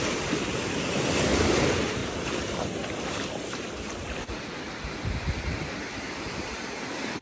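Sea surf washing on a beach, with wind buffeting the microphone. The sound starts abruptly just after the beginning and cuts off abruptly near the end.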